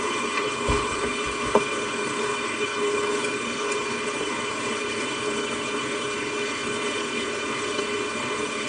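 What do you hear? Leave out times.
Steady electrical hum made of several tones held at an even level.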